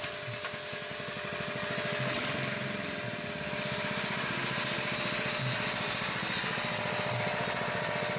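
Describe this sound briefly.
Small petrol engine driving a floating fish-feed pellet extruder, running steadily.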